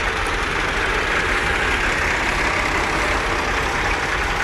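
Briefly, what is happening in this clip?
Several farm tractors' diesel engines, a Ford among them, running together under load as they haul a heavy load in tandem over sand.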